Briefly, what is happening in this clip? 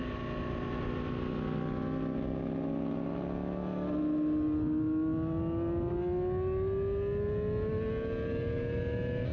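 2007 Yamaha R6's 600 cc inline-four engine running hard at track speed. Its pitch climbs and falls slowly several times as the throttle is worked through corners and straights.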